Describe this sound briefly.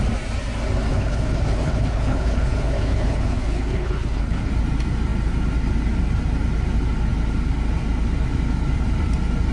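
Hyundai Terracan's engine idling steadily in neutral, heard from inside the cabin.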